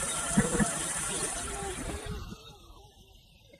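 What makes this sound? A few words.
voice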